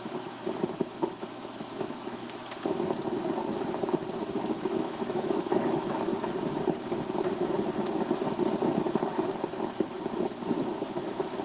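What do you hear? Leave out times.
Optical soundtrack of hand-made 16mm film reading taped and inked materials as sound: a continuous, grainy buzz full of small crackles and pops.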